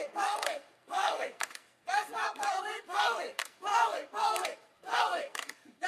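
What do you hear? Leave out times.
A group of about ten young people chanting in unison, shouting short rhythmic phrases together with brief gaps between them.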